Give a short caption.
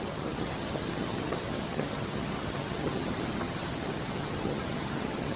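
Steady outdoor rushing noise.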